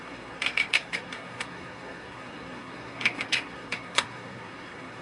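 Tin snips cutting thin sheet metal: two runs of several crisp clicking snips, one about half a second in and another about three seconds in.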